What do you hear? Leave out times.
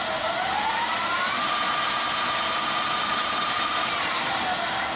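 Warner & Swasey No. 3 ram-type turret lathe headstock running.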